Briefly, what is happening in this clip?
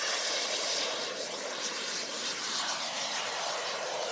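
Radio-controlled model jet's turbine engine at high power through takeoff and climb.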